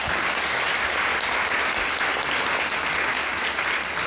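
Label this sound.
audience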